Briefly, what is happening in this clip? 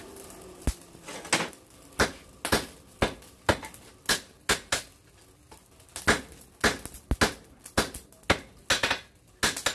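Hand hammer forging a red-hot bearing-steel knife blade on an anvil.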